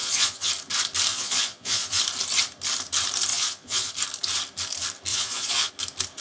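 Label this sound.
clam shells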